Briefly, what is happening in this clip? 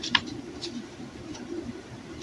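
A paper page of a hand-drawn picture book being handled and turned: a few light clicks and taps.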